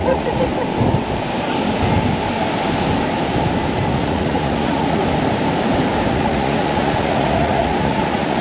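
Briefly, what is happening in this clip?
Steady wash of ocean surf mixed with wind noise on the microphone, with people's voices here and there.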